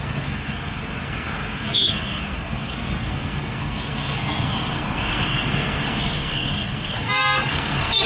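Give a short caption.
Heavy city traffic heard from inside a car's cabin: a steady engine and road rumble with car horns honking again and again.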